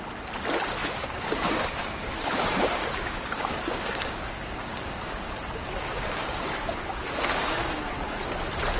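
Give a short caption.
Harbour ambience.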